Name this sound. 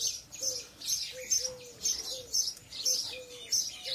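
bird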